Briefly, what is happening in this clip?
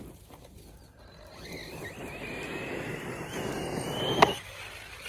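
Rival MT8 RC monster truck's brushless motor whining, its pitch rising and falling with the throttle. Several sharp knocks come through, the truck landing jumps.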